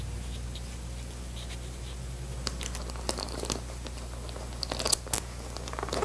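Scattered small clicks, scrapes and vinyl crinkling as the chrome trim strip and its clips are worked loose along the edge of a Denfeld motorcycle seat, the clicks bunching up near the end. Under it runs a steady low hum.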